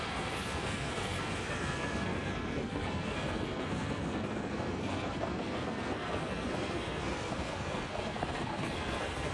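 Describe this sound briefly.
Loaded freight cars rolling past: a steady rumble and clatter of steel wheels on the rails.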